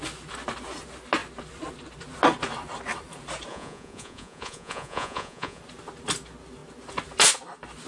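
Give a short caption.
Pneumatic nail gun firing nails into wooden door trim.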